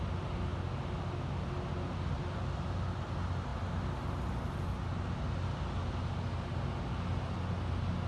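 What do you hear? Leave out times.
Loram rail grinder train rolling slowly past, its engines and wheels making a steady rumble with a hiss over it.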